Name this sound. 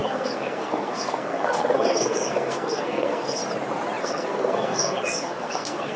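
birds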